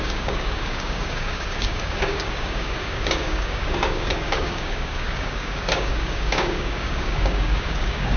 berlin, sanderstraße: vor architekturbüro - the city, the country & me: in front of an architect's office
under porch of the office
the city, the country & me: july 18, 2012
99 facet of rain
Berlin, Germany, July 2012